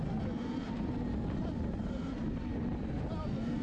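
Wind rushing over the microphone of an electric Sur-Ron dirt bike riding along a road, with a faint wavering hum underneath.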